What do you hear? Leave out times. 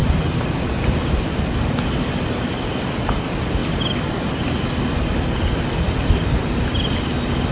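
Shallow river water flowing with a steady low rumble, under a constant high-pitched insect buzz and faint, regularly repeating chirps.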